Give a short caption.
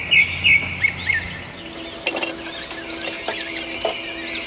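Hot oil sizzling and crackling around breaded chicken cheese pockets frying in a pan.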